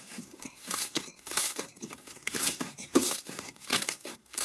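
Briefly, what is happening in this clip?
Hands squeezing and pressing thick slime, making a dense run of crackling, popping clicks.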